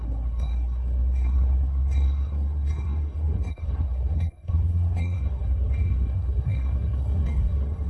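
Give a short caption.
Amtrak California bilevel passenger train moving slowly past.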